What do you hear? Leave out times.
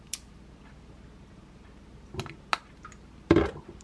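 Kitchen handling sounds on a countertop: a few sharp clicks and taps of containers and utensils.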